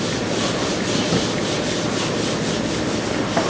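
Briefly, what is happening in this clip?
Whiteboard marker rubbing across a whiteboard as it writes, a run of faint short strokes.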